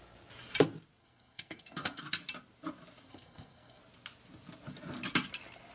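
A metal hand tool clicking and clinking against the chrome pop-up drain's nut under the sink basin as the drain is worked loose, in irregular sharp clicks, after one loud knock about half a second in.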